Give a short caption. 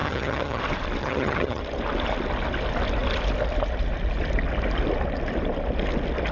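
Water rushing and gurgling around a camera held under water, steady throughout.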